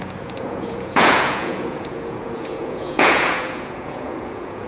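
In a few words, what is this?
knock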